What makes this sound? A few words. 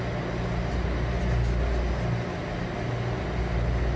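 plastic sheet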